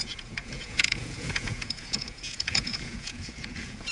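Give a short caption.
Yamaha TTR125 trail bike engine running loudly.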